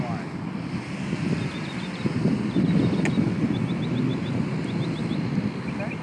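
A golf club striking through bunker sand on a bunker shot: a single sharp hit about two and a half seconds in, over a steady low background rumble.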